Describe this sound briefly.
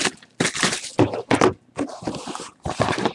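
Cardboard trading-card box being opened and its small boxed card packs lifted out and stacked on a table: irregular rustling and scraping with several light knocks.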